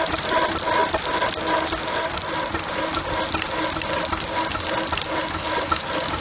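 4½-inch scale Burrell 6nhp agricultural steam engine running steadily, with a regular beat of about two to three pulses a second over a constant hiss of steam and a light rattle of its motion work.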